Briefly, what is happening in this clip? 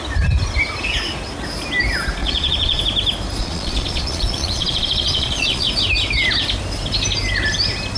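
Several wild birds singing and calling.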